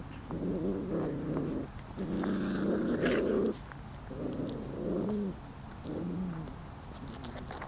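Almost five-week-old doodle puppies growling as they play-wrestle: four low, rumbling growls, the one in the middle longest and loudest.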